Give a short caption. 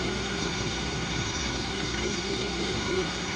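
Metal lathe running steadily with a large aluminium part spinning in the chuck: an even motor and gear hum with several fixed whining tones over it.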